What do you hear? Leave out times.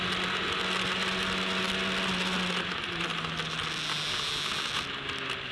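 Formula Ford race car engine heard from on board at speed, its pitch climbing through each gear and dropping back at the gear changes several times, over a steady loud hiss of wind and tyre spray on the wet track.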